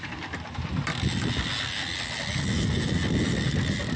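Big-game trolling reel's clicker and drag buzzing in a steady high whine from about a second in, as a hooked marlin pulls line off the reel.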